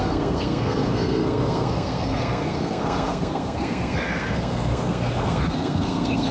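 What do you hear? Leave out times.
A horse's hooves trotting on a sand arena surface.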